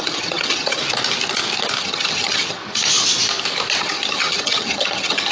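A metal spoon beating ghee and powdered sugar in a bowl, creaming them together. It makes a fast, continuous run of clicks and scrapes against the bowl, with a brief break about two and a half seconds in.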